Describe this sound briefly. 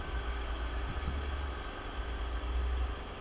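A steady low mechanical hum over an even background hiss, unchanging throughout.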